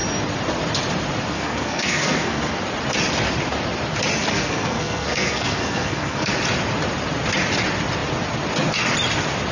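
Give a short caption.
CNC tube punching machine punching a row of square holes along a metal tube.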